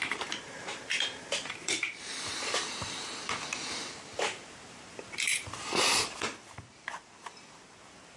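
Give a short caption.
An LED inspection lamp and small hard parts being handled at close range: irregular clicks, taps and short scrapes, with a few sharper knocks.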